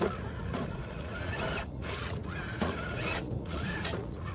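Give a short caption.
Gmade Komodo Double Cab RC crawler's electric motor and gear drivetrain whining, the pitch rising and falling with the throttle as it crawls over rock, with a few short knocks.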